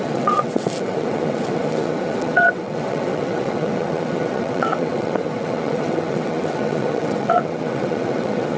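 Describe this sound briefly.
Telephone keypad touch-tones (DTMF).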